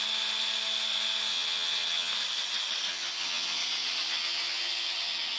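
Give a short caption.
Cordless electric brush cutter's motor running at its single full speed with a high whine.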